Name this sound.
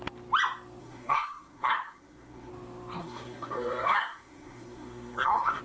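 dog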